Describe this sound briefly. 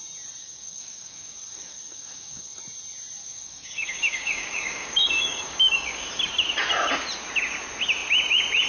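Steady, high-pitched insect drone of a forest chorus.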